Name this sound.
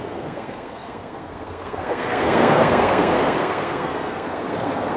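waves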